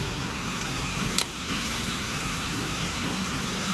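Duramax V8 diesel idling steadily while it runs a DEF (reductant fluid) quality self-test, with one sharp click a little under one and a half seconds in.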